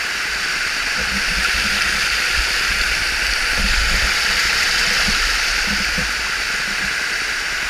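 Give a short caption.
Steady rush of a creek and a distant waterfall.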